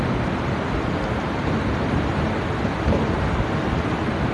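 Steady low rumbling background noise with no voice in it.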